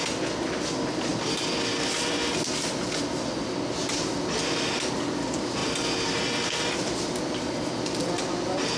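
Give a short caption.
MEI bill recycler in a change machine pulling in $5 bills one after another, each bill drawn in with a short motorized whir and click as the recycler rolls it into storage while it is being loaded. A steady hum runs underneath.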